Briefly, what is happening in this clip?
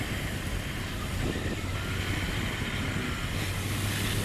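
Motorcycle engine running under way, with wind and road noise; the engine note swells and eases with the throttle through the bends.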